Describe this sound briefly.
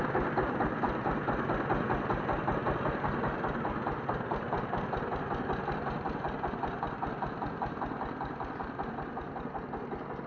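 Diesel engine of a mobile rice-milling vehicle running with an even, rapid beat, fading gradually as the vehicle drives away.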